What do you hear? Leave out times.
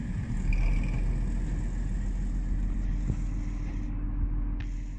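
Diesel shunting locomotive running steadily as it moves past, with a low engine drone.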